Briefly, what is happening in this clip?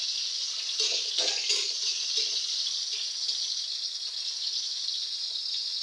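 Sliced onions and tomatoes sizzling steadily in hot oil in a steel wok, with a metal spatula scraping and stirring the pan a few times.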